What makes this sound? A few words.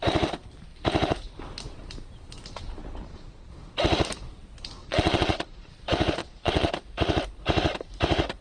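airsoft gun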